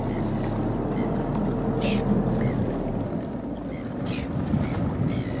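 Motorboat engine running with a steady low hum, over a wash of wind and water.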